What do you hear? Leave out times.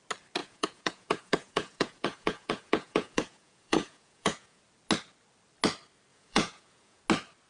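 A plastic felling wedge being driven into the back cut of a standing tree by blows from a striking tool. About thirty sharp knocks.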